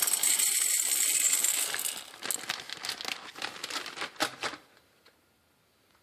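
Dry beans pouring from a bag through a stainless steel canning funnel into a glass canning jar: a dense rattling rush that thins after about two seconds into scattered clicks of single beans, and stops about five seconds in.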